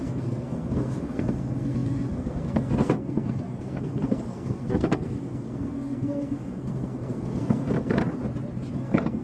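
Hydraulic excavator's diesel engine running steadily, with several sharp clanks and knocks from the machine's work at irregular moments.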